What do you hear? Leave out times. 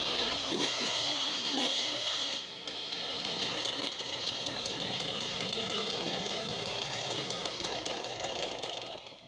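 Dirt bike engine under way on a trail, revving up and easing off over and over as the rider works through the gears.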